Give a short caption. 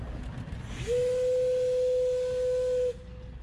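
Shay geared steam locomotive SL-31 running with steam hiss and rumble.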